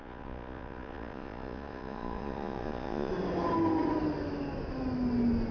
Sound effects > Vehicles
A Tram passes by
Passing, Tram, Tram-stop